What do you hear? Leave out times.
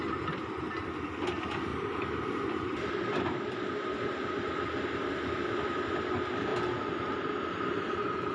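Komatsu PC200 crawler excavator running close by: a steady engine and hydraulic drone with a high whine over it, and scattered clanks from the steel tracks and undercarriage.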